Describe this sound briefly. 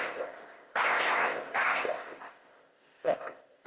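Gunfire.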